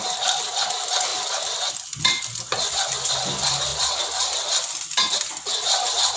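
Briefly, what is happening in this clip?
An egg frying in hot oil in a wok, sizzling steadily, with a spatula scraping and tapping against the wok as the egg is stirred and scrambled.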